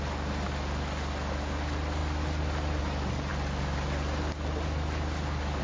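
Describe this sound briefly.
A boat's outboard motor running steadily, its pitch shifting slightly a few times as the throttle changes, with a constant rush of wind and water.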